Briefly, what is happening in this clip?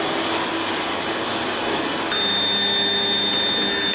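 Black+Decker VM1680 1600 W bagless cyclonic canister vacuum cleaner running, a steady high motor whine over the rush of suction air.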